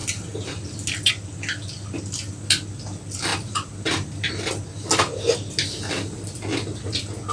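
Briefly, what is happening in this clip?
People eating by hand: scattered chewing and mouth clicks, with roti being torn and light touches on the plates, over a faint steady low hum.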